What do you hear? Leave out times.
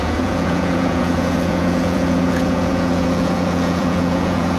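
Diesel engine and hydraulics of a long-reach demolition excavator running steadily with a low hum, as the machine works its grab on the rubble.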